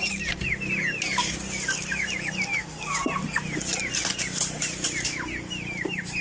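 Chicken chicks peeping nonstop, many short falling peeps a second overlapping one another. A single sharp click about three seconds in.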